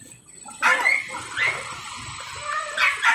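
An animal's short, sharp calls, a few at a time: one group about half a second in, another about two and a half seconds in.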